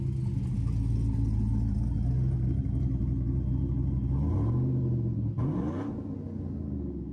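Chevrolet Silverado 4.8-litre V8 fitted with a Little Chopper camshaft, which has a low lobe separation angle, idling. It is revved up about four seconds in, then revved higher near six seconds before dropping back toward idle.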